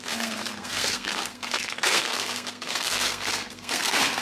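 Plastic mailer bag and its wrapping crinkling and rustling as a parcel is handled and opened, in a run of crackling bursts, loudest about two seconds in and again near the end.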